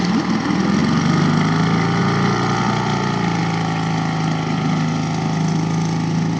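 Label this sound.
outboard motor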